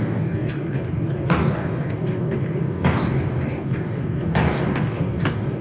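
30 cwt Massey drop hammer striking, five heavy blows about a second and a half apart, over a steady low machinery drone with lighter metallic knocks between the blows.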